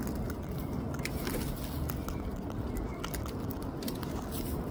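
Sulphur-crested cockatoo husking seed in its beak: scattered small crunching clicks over steady background noise.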